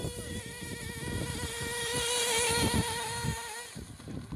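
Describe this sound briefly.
Small nitro glow engine of an LRP S8 BX 1/8-scale RC buggy running at high revs, its pitch rising and falling over and over as the car accelerates and backs off.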